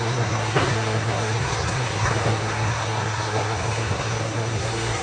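Hitachi EX200 hydraulic excavator's diesel engine running steadily under load, a continuous low drone with a faint steady whine above it. One sharp knock comes about half a second in.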